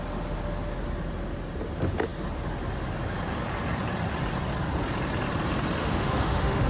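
Ford Power Stroke 6.7-litre V8 turbo-diesel idling steadily, with a single sharp click about two seconds in.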